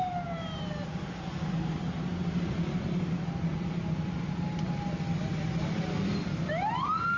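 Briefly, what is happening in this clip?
Vehicle sirens in a moving motorcade, wailing in slow sweeps.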